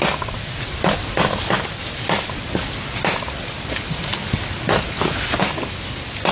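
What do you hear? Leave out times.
Knife cutting pig stomach on a wooden slab.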